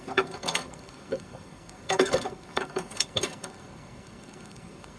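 Small plastic makeup containers clicking and clattering as they are handled and sorted through: a short burst of clicks at the start and a longer run of rapid clicks from about two seconds in.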